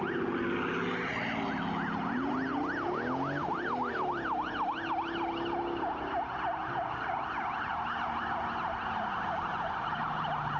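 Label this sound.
car engine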